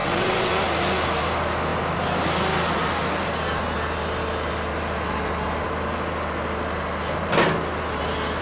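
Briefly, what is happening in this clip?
Komatsu hydraulic excavator's diesel engine running steadily under load as it breaks into a wood-frame house, with a wavering hydraulic whine.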